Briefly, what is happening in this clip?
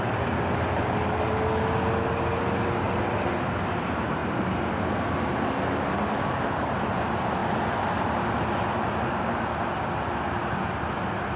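Diesel commuter train idling while stopped at the platform: a steady low engine drone.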